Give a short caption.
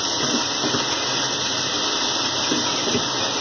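Halved mushrooms sizzling in hot oil in a stainless steel frying pan: a steady hiss.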